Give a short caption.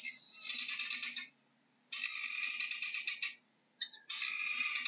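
Helmeted guineafowl calling over and over.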